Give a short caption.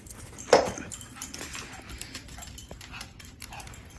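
Small dogs playing fetch with a toy.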